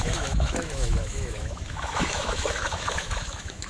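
A hooked silver carp splashing at the water's surface as it is played in close to the bank, over a steady low wind rumble on the microphone.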